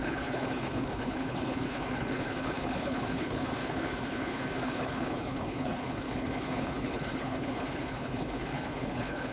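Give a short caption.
Scania R truck's diesel engine idling steadily.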